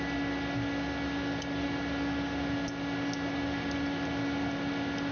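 Steady mechanical hum with a constant tone, over a few faint small clicks of a metal pick working at a plastic wiring connector.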